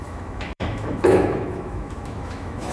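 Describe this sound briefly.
Centre lathe at work, heard in short edited clips.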